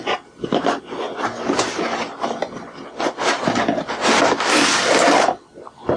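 Cardboard retail box being opened by hand, with a moulded pulp packing tray being slid out of it. The cardboard and pulp rub and scrape, with scattered small taps. The rubbing is loudest and densest from about three and a half to five seconds in.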